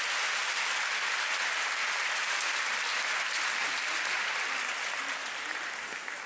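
Crowd applauding, a steady clapping that dies down a little near the end.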